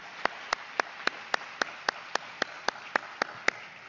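Audience applauding, with one person clapping close to the microphone in a steady beat of about four claps a second. The close clapping stops near the end and the applause fades away.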